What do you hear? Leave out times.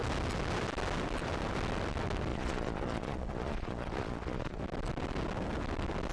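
Steady, loud wind rushing over the microphone of a Honda Vario 125 scooter riding at speed, with the scooter's running and road noise underneath.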